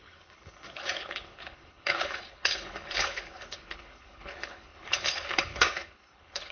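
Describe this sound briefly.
Ice cubes clinking and knocking against each other and against a ceramic bowl as they are arranged by hand, in irregular bursts of clatter.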